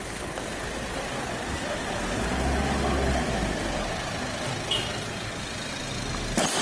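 Road traffic and a vehicle engine running close by, with the low engine rumble swelling about two and a half seconds in. Near the end comes a sudden loud crackling burst.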